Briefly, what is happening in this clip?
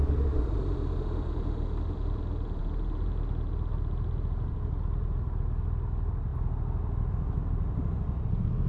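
1999 Suzuki Hayabusa's inline-four engine heard from the rider's seat with wind rush.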